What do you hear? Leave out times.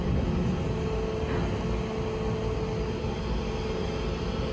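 Steady low rumble with a constant hum from the ferry Ferry Fukuoka's engines as it lies at the quay ready to depart.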